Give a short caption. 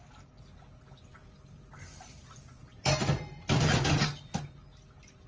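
Warmed chamomile and rose water trickling and dripping from a small stainless saucepan into a pot of melted beeswax and olive oil.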